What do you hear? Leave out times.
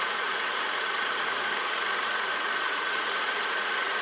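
Steady mechanical clatter with hiss and a constant high whine, of the kind a running film projector makes.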